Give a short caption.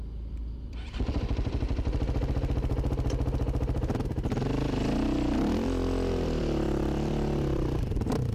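KTM 530 EXC dirt bike's four-stroke single-cylinder engine idling.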